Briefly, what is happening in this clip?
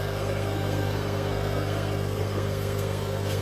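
Steady low electric hum of an aquarium air pump driving the tank's sponge filter.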